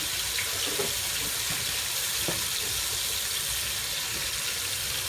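Seasoned pork steaks searing in hot oil in a large skillet, giving a steady, even sizzle, with a few faint clicks of kitchen tongs.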